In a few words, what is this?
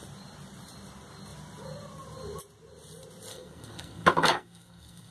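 dog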